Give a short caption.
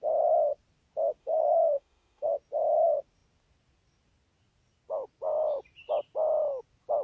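Spotted dove cooing: a long run of short, low coos, many in quick pairs.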